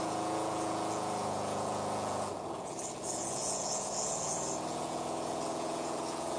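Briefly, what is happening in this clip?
Kawasaki KZ650's air-cooled inline-four engine running steadily on its first startup.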